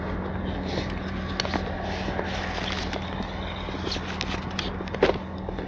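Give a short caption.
Footsteps crunching in snow, with scattered scrapes and clicks, over a steady low engine hum.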